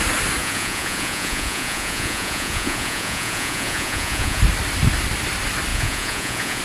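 Steady rush of flowing water, with two low bumps a little past the middle.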